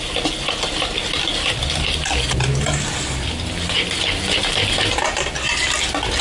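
Wire balloon whisk beating pancake batter in a stainless steel bowl: a fast, uneven run of light clicks and scrapes as the wires hit the bowl and churn the wet and dry ingredients together.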